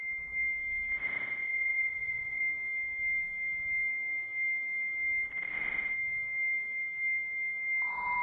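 Dial-up modem handshake slowed to a tenth of its speed: the answering modem's steady high answer tone, broken by a short hissy blip about every four seconds. A lower steady tone joins it near the end.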